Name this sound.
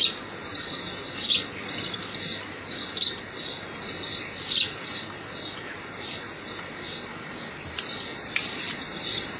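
bird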